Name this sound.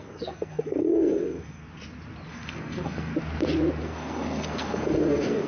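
pigeon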